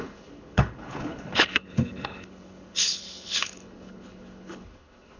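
Handling noises: several sharp knocks and clicks, then a short crackle about three seconds in as the cap of a plastic water bottle is twisted open.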